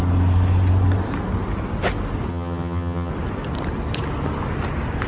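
Road traffic: a vehicle engine's low, steady hum that stops about a second in, leaving a steady rush of traffic noise with one click near the two-second mark.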